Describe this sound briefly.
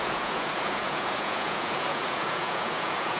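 Waterfall.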